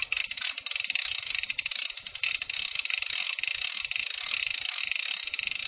Sound effects > Objects / House appliances
A noisemaker ratchet.